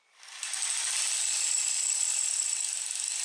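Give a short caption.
SDS Max rotary hammer drilling a 3/4-inch anchor hole into a concrete slab.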